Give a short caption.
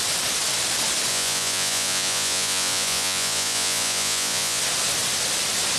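Steady, unbroken rush of falling water from the tall Kapuzbaşı waterfall.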